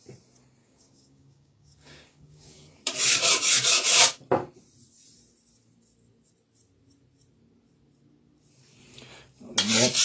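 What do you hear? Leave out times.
Flat file rasping along the side of a steel chainsaw bar's rails in quick strokes, deburring the edges raised by rail filing. The filing comes in three bursts.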